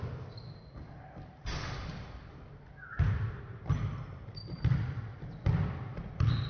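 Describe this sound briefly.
Basketball bouncing on a hardwood gym floor, each bounce echoing in the hall.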